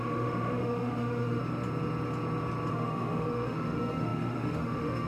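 Steady hum of running machine-shop machinery, a constant drone holding several even tones, with a few faint ticks.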